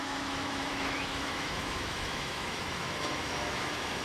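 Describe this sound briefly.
Diesel engines of a wheel loader and a backhoe loader running as the backhoe drives in over the track ballast.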